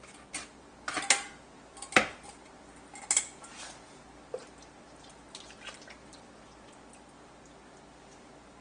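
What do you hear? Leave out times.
Stainless steel bowls clinking against a metal pot and each other as chicken soup is served into them.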